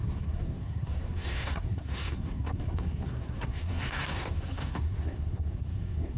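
Paper rustling as textbook pages are handled and turned: a few short brushes, the longest and loudest about four seconds in, over a low steady hum.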